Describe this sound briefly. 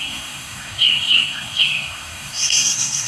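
Redpolls calling: dry, rapid rattling trills of repeated notes.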